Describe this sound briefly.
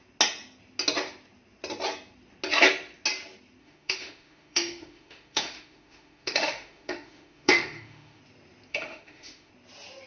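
Long metal spatula scraping and stirring through frying onions in a large metal kadhai.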